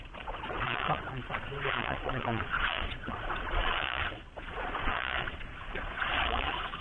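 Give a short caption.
A hand-thrown cast net.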